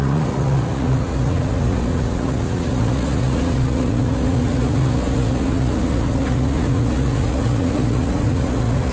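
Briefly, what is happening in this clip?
Towboat engine running loud and steady at speed.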